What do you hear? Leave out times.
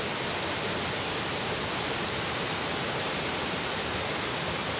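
Ohko Falls, an 88-metre waterfall, pouring down a rock face, heard from directly below: a loud, steady rush of falling water.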